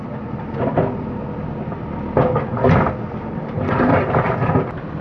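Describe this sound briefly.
JCB backhoe loader's diesel engine running steadily under load, with repeated loud crunching and scraping as the backhoe bucket digs into broken brickwork and rubble.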